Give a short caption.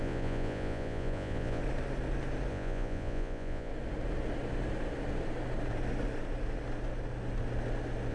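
Honda GL1800 Gold Wing's flat-six engine running steadily at cruising speed under a rush of wind noise.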